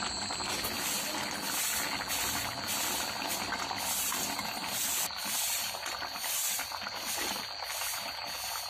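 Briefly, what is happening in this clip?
Chicken curry simmering and bubbling in a kadai.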